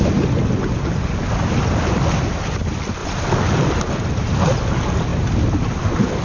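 Shallow river rapid rushing around a kayak hull as it runs the riffle, with paddle strokes splashing and wind buffeting the head-mounted action camera's microphone.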